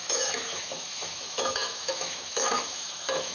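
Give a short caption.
Chicken pieces and onions frying in butter in a pressure cooker pot, sizzling steadily while a metal spoon scrapes and knocks against the pot as they are stirred.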